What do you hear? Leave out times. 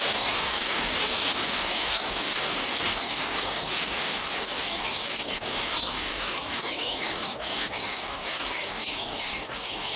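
Heavy rain falling steadily, a dense even hiss that eases gradually, with a few single drops ticking close by now and then.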